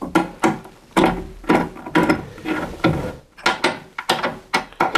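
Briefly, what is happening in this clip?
Wooden parts and bar clamps being handled and set against a wooden cabinet: many short knocks and clacks at irregular intervals.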